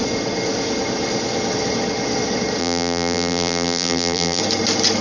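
Elizabethan LZ32 reel-to-reel tape recorder rewinding its tape at speed: a steady motor hum with a constant whine. About three and a half seconds in, a rapid rattling clicking joins it.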